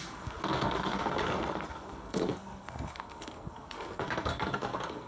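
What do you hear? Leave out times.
Paintballs rattling inside a paintball marker's hopper and clattering out onto a table as it is shaken and emptied.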